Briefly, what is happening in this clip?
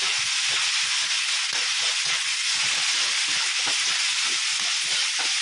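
Chicken breast cubes sizzling in hot oil in a wok while a metal spatula stirs them, with a steady hiss and frequent clicks and scrapes of the spatula against the pan.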